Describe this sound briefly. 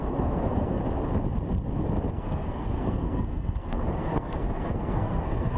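Wind buffeting the microphone of a camera on a moving bicycle: a steady, loud low rumble.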